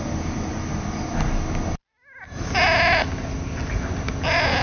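One-day-old newborn kittens crying: two short, high-pitched mews about a second and a half apart, in the second half.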